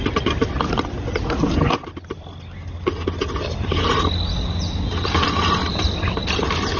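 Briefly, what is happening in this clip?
A straw stirring crushed ice in a plastic cup of drink, with many small clicks and rattles over a steady low rumble.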